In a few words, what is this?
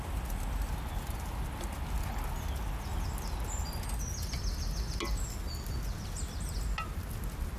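knock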